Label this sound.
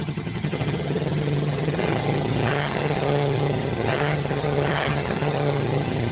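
motorcycle engine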